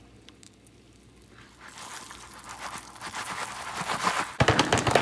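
Jiffy Pop popcorn heating in its foil pan on a stove burner: a faint hiss grows into a louder sizzle from about one and a half seconds in. In the last second or so it turns into dense, rapid popping of kernels inside the foil.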